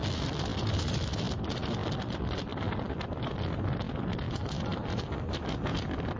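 Wind rumbling and buffeting on the microphone from inside a moving car, over the vehicle's road and engine noise.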